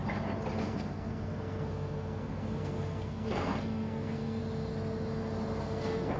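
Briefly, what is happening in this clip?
Hitachi amphibious excavator's diesel engine running steadily under working load, with a hydraulic whine that comes and goes as the arm moves, and a few sharp knocks.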